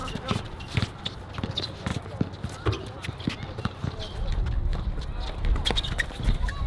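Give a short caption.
Pickup basketball on an outdoor court: a basketball bouncing off the court surface again and again, with players' shoes on the court and voices calling out through the play.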